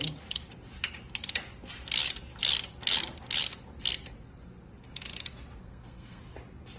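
Hand ratchet clicking in short bursts as it turns a bolt on a round steel cover plate of an engine block, a burst about every half second, stopping about five seconds in.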